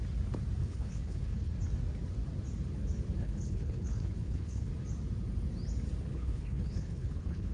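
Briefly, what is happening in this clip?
A small bird repeatedly chirping.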